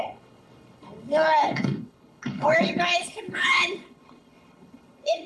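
A woman speaking in short phrases with brief pauses between them; no other sound stands out.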